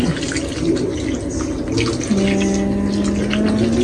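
Water poured from a measuring jug into a pan of raw chicken, potato chunks and soaked dal, splashing and trickling onto the ingredients. A steady low hum comes in about halfway through.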